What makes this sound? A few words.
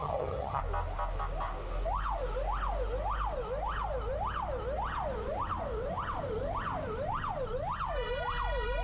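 siren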